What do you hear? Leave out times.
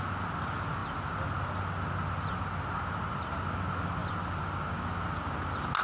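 Slowpitch softball bat hitting pitched balls.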